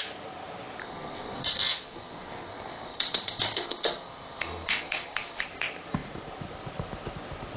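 Small puppy giving a quick run of about a dozen short, high yips over a few seconds, followed by soft low thumps.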